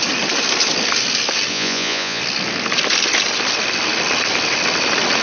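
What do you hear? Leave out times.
Rocky Mountain Instinct full-suspension mountain bike rolling downhill over a rough trail.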